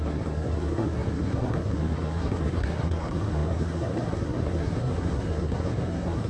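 A motorcycle riding steadily along at road speed: a continuous rush of wind over the handlebar-mounted microphone mixed with the bike's running engine.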